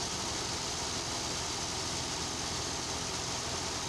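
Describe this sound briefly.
Ghazi diesel tractor engine running steadily under load, driving a belt-driven threshing machine through its pulley, with the thresher's drum adding a continuous rushing din and a thin steady whine as crop stalks are fed in.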